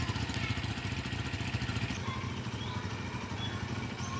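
Two Honda Tiger Revo 200 cc single-cylinder four-stroke engines idling together on choke through their stock exhausts, a steady, evenly pulsing thud.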